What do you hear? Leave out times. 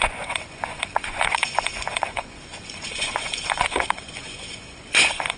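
Footsteps crunching and rustling through dry brush and grass, an irregular run of crackles and snaps.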